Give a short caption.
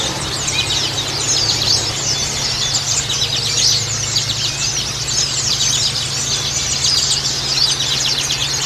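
White-eyes (Zosterops, pleci) twittering and singing in a dense, continuous stream of rapid, high chirps, over a steady low hum.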